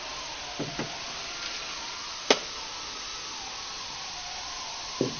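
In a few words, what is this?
rivet gun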